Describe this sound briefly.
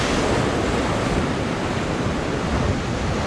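Ocean waves breaking on the rocks just below, a steady rush of surf and spray with wind buffeting the microphone.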